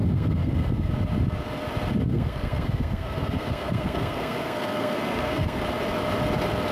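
Peanut frying machine running: a steady mechanical hum from its electric motor and worm gearbox, with a thin steady whine that fades out near the end.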